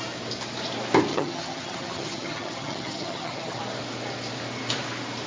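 Steady running-water noise with a low hum beneath it, broken by a short loud knock about a second in and a smaller one near the end.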